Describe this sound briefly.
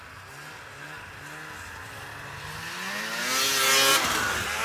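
Ski-Doo Renegade 600 snowmobile's two-stroke engine revving, its pitch rising and falling again and again.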